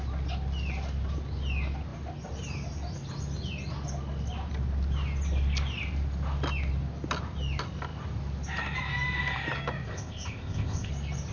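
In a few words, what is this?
rooster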